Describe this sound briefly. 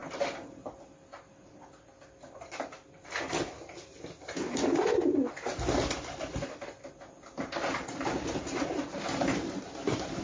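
Feral rock pigeons cooing in repeated low bouts.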